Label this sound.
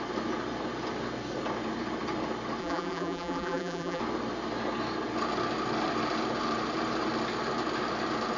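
electric drill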